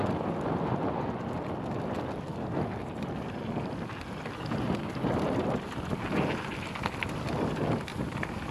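Wind rushing over the microphone mixed with the rumble of a Scott e-mountain bike's tyres on a dirt trail at speed, with a few sharp rattles from the bike near the end.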